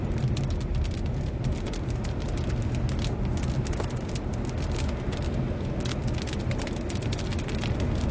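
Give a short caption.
Car driving with the windows up: a steady low rumble of engine and road noise, with many raindrops tapping on the body and glass.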